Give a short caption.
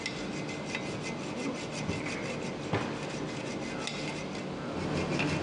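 Hand hacksaw cutting through a steel locomotive part, its blade rasping back and forth in repeated strokes, over a steady low workshop hum.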